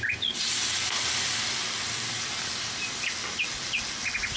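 Cold yogurt dropped onto hot ghee-fried keema mince in a karahi sizzles. The hiss starts suddenly about half a second in and slowly dies down.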